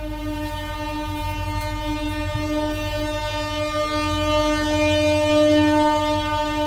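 A car horn stuck on, sounding one steady unbroken tone that swells a little louder about five seconds in.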